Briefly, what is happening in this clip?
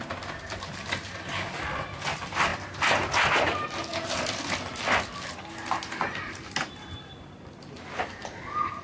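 A keyboard's cardboard box and clear plastic packaging being handled and pulled apart.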